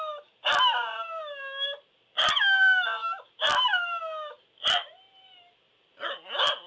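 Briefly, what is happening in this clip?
Pembroke Welsh Corgi howling.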